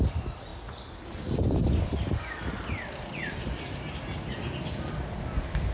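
Birds chirping, with several quick downward-sweeping calls about three seconds in. Two louder low rumbling bursts, one at the very start and one about two seconds in.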